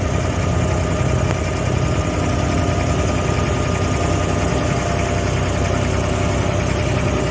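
Inboard diesel engine of an abra, a wooden water taxi, running steadily under way, heard close up from on board as a steady low drone.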